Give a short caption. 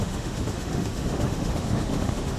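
1976 Chevy Blazer's carbureted engine running steadily at idle.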